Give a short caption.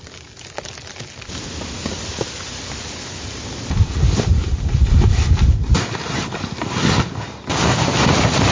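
Nylon tent and tarp fabric rustling and crinkling as it is handled and packed away, in several stretches that start and stop abruptly.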